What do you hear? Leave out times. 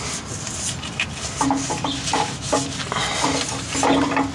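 A gloved hand wiping the inside of a truck's rear differential, ring gear and carrier, with a microfiber rag: a string of short, separate rubs of cloth on oily metal, several with a brief squeak.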